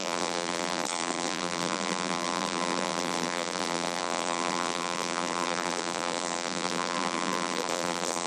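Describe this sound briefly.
Electric hand mixer running in a bowl, a steady motor hum, with a few sharp clinks against the bowl.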